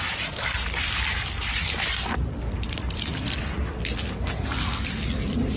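Water spraying from a garden hose nozzle onto a wet dog's coat and the pavement. A steady hiss drops away sharply about two seconds in, leaving irregular splashing and dripping.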